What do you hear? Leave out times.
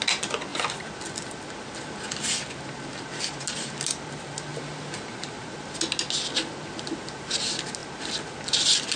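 Scissors snipping cardstock, with pencil strokes on cardstock, paper rustling and light clicks from handling.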